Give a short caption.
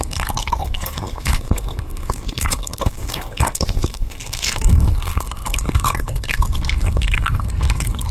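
Close-miked chewing gum: a dense, irregular stream of sharp mouth clicks and smacks from chewing.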